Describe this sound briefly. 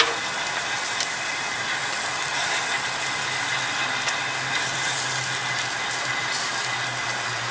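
Zucchini slices sizzling on a hot gas grill with a steady hiss. Scattered sharp metal clicks come from tongs striking the grate and a stainless steel bowl as the slices are lifted off.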